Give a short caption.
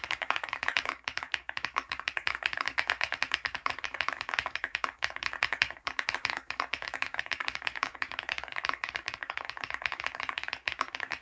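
Keystrokes on a MCHOSE GX87 tenkeyless mechanical keyboard fitted with Vintage White switches: continuous fast typing, a dense stream of crisp clacks with no pauses.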